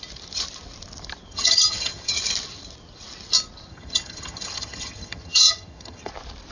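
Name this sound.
water pouring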